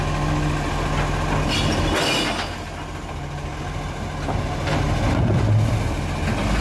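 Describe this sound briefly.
Side-loader garbage truck's diesel engine running as the truck pulls away from the kerbside bins. Several short, sharp air-brake hisses cut through it.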